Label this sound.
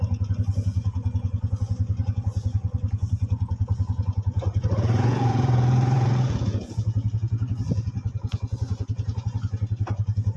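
motorcycle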